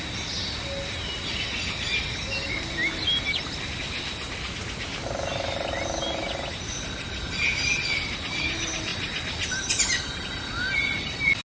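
Natural ambience of birds chirping over a steady background hiss and a thin, high, steady whine, with a buzzing trill for about a second and a half a little after the middle. It cuts off suddenly near the end.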